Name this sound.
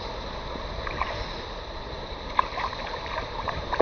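fish splash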